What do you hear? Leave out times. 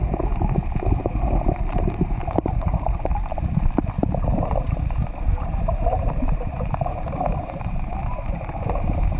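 Muffled, steady rushing and gurgling of water as heard by an underwater camera.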